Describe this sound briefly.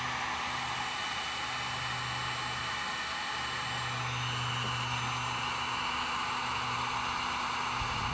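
Electric heat gun switched on and running steadily, its fan blowing hot air to shrink heat-shrink tubing over a copper lug crimped onto a welding lead.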